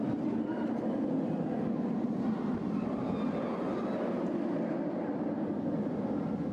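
Bolliger & Mabillard inverted roller coaster train running along its steel track as it passes close by, a steady loud rumble.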